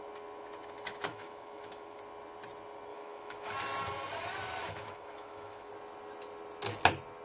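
Sony DHR-1000 DV video deck loading a mini DV cassette. There are a couple of light clicks as the cassette is pushed into the slot, then the mechanism whirs for about a second and a half as it draws the cassette in, and two sharp clunks near the end as it seats. A faint steady hum runs underneath.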